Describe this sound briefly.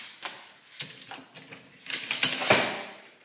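Suitcases being handled.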